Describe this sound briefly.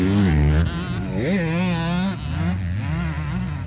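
A 65 cc two-stroke motocross bike revving hard through a corner and accelerating away, its engine pitch rising and dropping over and over.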